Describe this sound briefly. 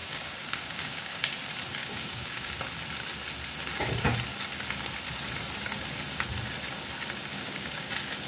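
Whole fish frying in a nonstick pan, a steady sizzle with a few louder crackles now and then.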